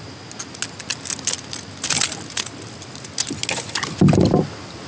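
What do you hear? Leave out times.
Handling noises at the side of a plastic fishing kayak while a hooked smallmouth bass is unhooked.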